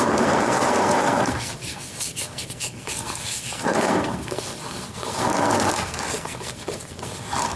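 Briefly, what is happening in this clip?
Damp paper towel rubbing over the body and base of a Nikon Eclipse E100 microscope: faint wiping strokes.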